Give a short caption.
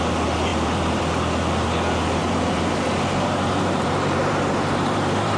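Cessna 152's four-cylinder Lycoming engine and propeller running at low power, heard from inside the cabin as the plane rolls along the runway after touchdown.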